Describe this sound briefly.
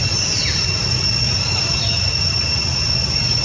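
Forest ambience: insects drone in a steady high even tone while birds give many short whistled calls that sweep downward in pitch, scattered through the whole stretch, over a low steady rumble.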